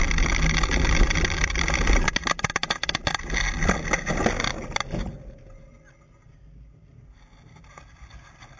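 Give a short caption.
Rumble and rattle of a dog-drawn dryland rig rolling fast over a dirt trail, with wind on the microphone.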